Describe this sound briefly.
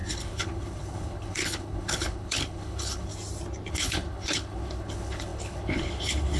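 A deck of oracle cards shuffled and handled: a scatter of sharp card clicks and slaps at irregular intervals.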